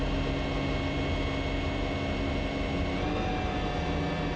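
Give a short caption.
Machinery running steadily with a loud hum.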